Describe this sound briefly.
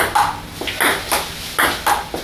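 Table tennis rally.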